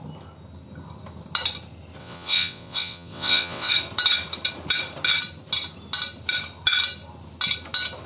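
Repeated sharp clinks of kitchenware against a metal kadai, starting about a second in and settling to about two a second, as chopped onions are tipped in from a glass plate.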